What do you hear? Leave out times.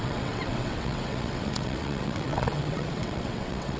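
Steady hiss with a few brief, sharp clicks.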